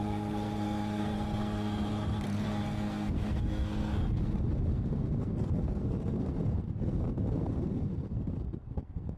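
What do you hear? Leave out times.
Wind buffeting the microphone.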